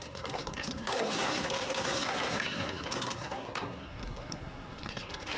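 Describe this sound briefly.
Rusted seat-spring wire and scrap sheet metal rattling, scraping and clanking as they are pulled from a junked truck cab by hand.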